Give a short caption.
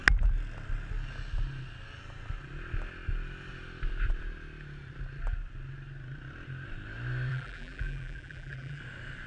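Honda TRX90 mini quad's small single-cylinder four-stroke engine revving up and down as it is raced around a dirt track, heard muffled with wind rush.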